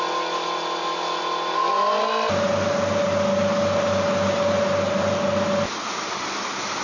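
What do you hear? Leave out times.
A tour boat's engine running with a steady drone, over rushing water from the wake. The sound changes abruptly several times.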